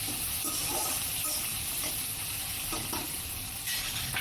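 Onions, potatoes and green chillies sizzling in hot oil in a kadhai while a metal slotted spatula stirs them, scraping and clinking against the pan. A louder metal clink comes near the end.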